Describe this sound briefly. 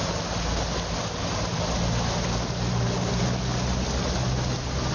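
Fountain water splashing steadily.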